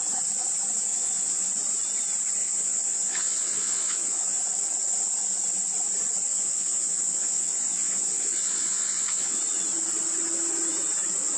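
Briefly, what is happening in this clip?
Steady high-pitched insect chorus, a continuous buzzing drone from the roadside vegetation.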